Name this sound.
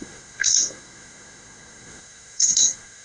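clicks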